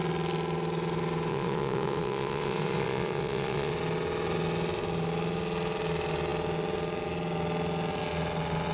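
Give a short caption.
Kinze 'Big Blue' tractor's Detroit Diesel engines running steadily under load, pulling a plow, with an even, unchanging engine note.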